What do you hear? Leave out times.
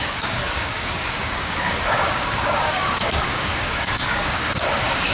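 Scattered clicks of a computer mouse and keyboard, some in quick pairs, over a steady low hiss.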